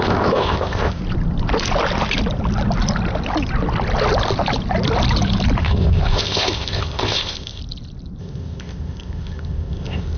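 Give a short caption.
Kayak paddle strokes splashing through the water in a steady run.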